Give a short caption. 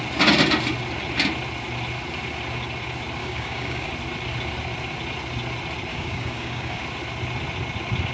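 Rollback tilt-bed truck's engine idling steadily.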